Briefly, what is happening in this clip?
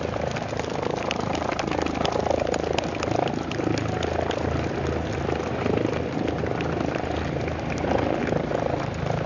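Steady drone of an aircraft engine running, with a busy mid-range background and scattered sharp ticks.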